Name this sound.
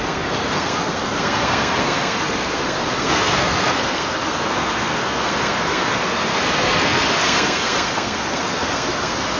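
ocean waves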